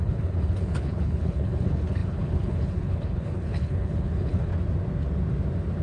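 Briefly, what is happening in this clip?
Steady low rumble of a car driving on an unpaved gravel road, heard from inside the cabin: engine and tyre noise with a faint steady hum, and occasional sharp ticks.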